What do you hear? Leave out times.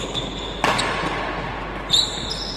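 Badminton rally: sharp racket hits on the shuttlecock.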